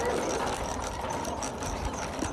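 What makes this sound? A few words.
tricycle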